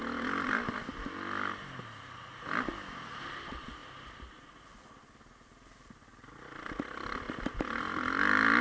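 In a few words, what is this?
dirt bike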